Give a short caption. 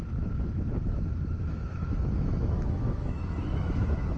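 Honda CRF150 dual-sport motorcycle's single-cylinder engine running steadily under way, with wind rushing over the microphone.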